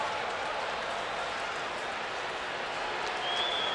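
Ballpark crowd noise, a steady wash of crowd sound and applause, just after a home run lands in the left-field seats. A faint steady high tone comes in near the end.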